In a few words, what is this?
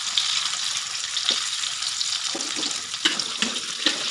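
frying food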